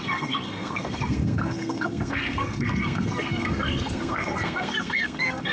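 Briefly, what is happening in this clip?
Young puppies squeaking and whining in short high-pitched calls.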